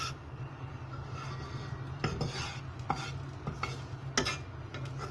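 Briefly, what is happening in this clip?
A metal spoon scraping and clinking against a non-stick frying pan as chopped onions are stirred, in short, irregular strokes over a steady low hum.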